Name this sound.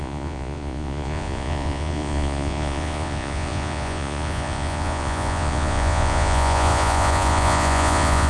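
truck engine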